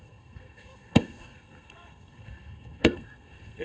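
A football struck twice, two sharp thuds about two seconds apart, with faint voices between them.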